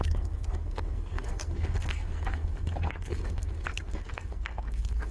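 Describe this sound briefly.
Close-miked mouth sounds of a person chewing and crunching food, with many small wet clicks and a spoon scraping against the bowl now and then. A steady low hum runs underneath.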